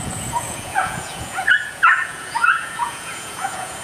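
Hunting dogs barking: a handful of short, high barks between about one and three seconds in.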